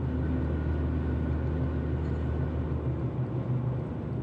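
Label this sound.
diesel engine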